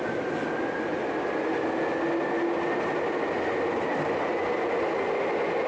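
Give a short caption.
Nagano Electric Railway local train heard from inside the passenger car, running with a steady rumble of wheels and car body. A thin whine from the drive rises slowly in pitch as the train gathers speed.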